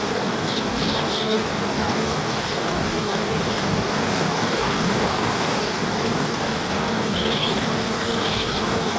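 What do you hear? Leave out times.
Steady rush of water over a cascading waterfall, under a constant insect buzz.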